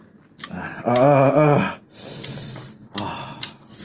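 A man's drawn-out wordless groan with a wavering pitch, followed by a sharp hissing breath through the teeth, the usual reaction to a burning mouth from very spicy food.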